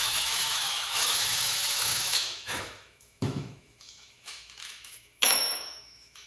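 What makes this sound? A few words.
cordless drill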